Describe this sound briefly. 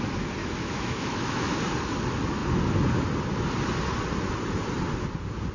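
Sea surf surging and breaking through the rock chasms and blowholes of a limestone coast, a steady rushing wash of water, with wind buffeting the microphone.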